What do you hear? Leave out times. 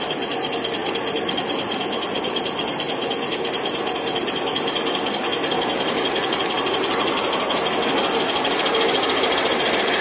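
2.5-inch gauge LBSC Ayesha live steam locomotive running along a miniature railway, with a steady rattle and hiss of wheels and steam picked up close on board.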